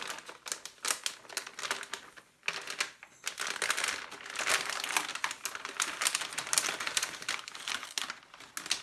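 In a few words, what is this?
plastic bag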